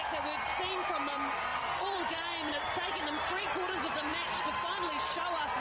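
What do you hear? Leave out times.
Stadium crowd cheering and shouting without a break for a try just scored, with scattered claps and many overlapping voices.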